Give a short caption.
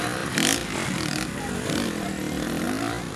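Motocross dirt bikes' engines revving hard and easing off on the track, several at once. Their pitch keeps rising and falling and overlapping.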